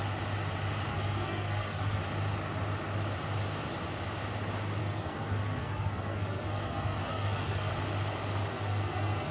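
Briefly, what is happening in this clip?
Diesel engine of the Bac 18 river car ferry running under way, a steady low throb with a regular pulse that slowly grows louder as the ferry comes nearer.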